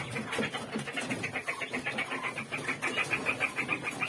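Young quail chirping in their cages: a rapid, even run of short high chirps, several a second.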